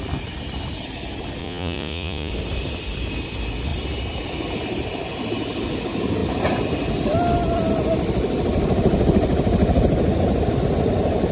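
Helicopter engine and rotor running, a dense steady drone that grows gradually louder. A short thin tone sounds about seven seconds in.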